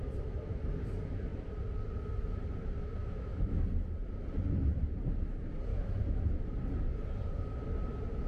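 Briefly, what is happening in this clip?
BART train running on the rails.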